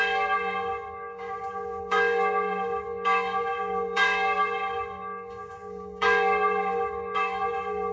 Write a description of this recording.
Prépotin (Parc Naturel Régional du Perche), église - L'Angélus